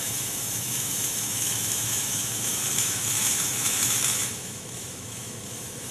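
Robotic arc welder crackling and hissing steadily as it welds the steel tube frame, over a low machine hum. The hiss drops away about four seconds in.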